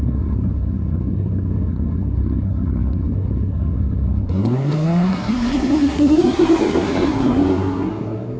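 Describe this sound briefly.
Bentley Bentayga's V8 diesel through a QuickSilver Sound Architect sports exhaust, idling steadily after start-up.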